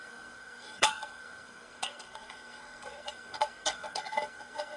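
Lineman's pliers and steel wire clicking and clinking against a tin can as the wire is bent into a cup handle: one sharp click about a second in, then a quick run of light metallic clinks in the second half.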